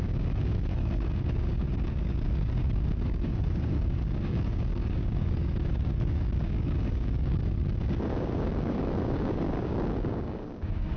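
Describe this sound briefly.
Motorcycle engine running steadily at highway speed, mixed with heavy wind rumble on the rider's microphone.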